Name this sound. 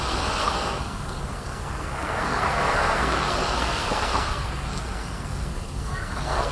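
waves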